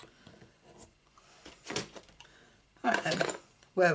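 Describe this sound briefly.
Card boxes being handled and set down on a craft mat: soft rustling with a few light taps.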